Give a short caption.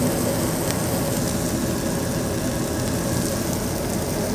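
Pork belly pieces sizzling steadily on a hot grill plate, fat spitting in a continuous hiss, with a few light clicks of metal tongs against the meat and plate.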